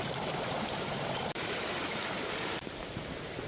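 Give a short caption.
Mountain stream running over rocks.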